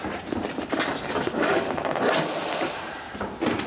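Banner poles being fitted into the brackets of a truck-mounted sign frame: several sharp knocks and clunks over a rustling scrape.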